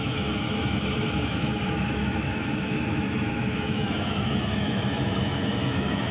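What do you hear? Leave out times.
Pink noise test signal played loud and steady through a PA sound system's speakers: a constant, even hiss across all pitches. It is the signal used to check the equalized system's frequency response on a phone RTA app.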